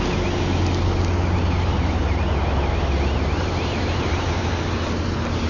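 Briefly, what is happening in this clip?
Wind rumbling on the microphone over distant city traffic.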